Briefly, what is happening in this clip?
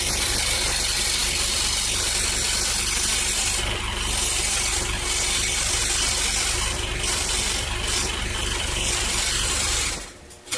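Scroll saw running and cutting thin 1/8-inch plywood: a steady cutting noise over a low motor hum.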